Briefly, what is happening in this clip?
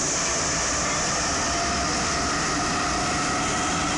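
Soviet-built 81-71 metro car under way in the tunnel, heard from inside the carriage.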